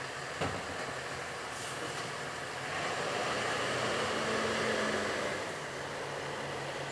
Soundscapes > Urban
A City of Whitehorse municipal garbage truck moves down a residential street in Riverdale, picking up and emptying compost carts with its mechanical arm. Recorded from second-floor window on handheld Zoom H2n in 30-degree stereo mode.